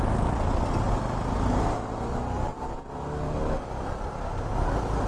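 Benelli TRK502 parallel-twin motorcycle engine and exhaust running deep and steady under way, with a brief dip a little over halfway and then a rising pitch as the bike picks up speed.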